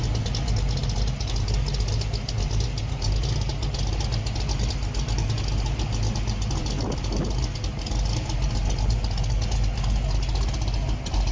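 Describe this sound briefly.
A car engine idling steadily at an even pitch.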